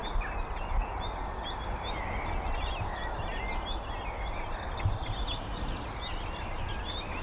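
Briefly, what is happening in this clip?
Small birds chirping and twittering continuously over a loud, steady rumble of background noise.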